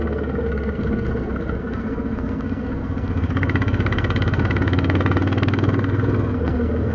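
Royal Enfield Classic 350's single-cylinder engine running on the move. It grows louder with a quick, even pulse from about three seconds in, eases off, then picks up again near the end.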